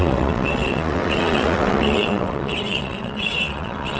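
Steady road and traffic noise heard from a moving car on a highway, with a low engine hum and wind.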